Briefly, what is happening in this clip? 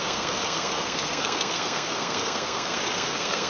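Heavy rain falling steadily: a dense, even hiss of many drops hitting surfaces.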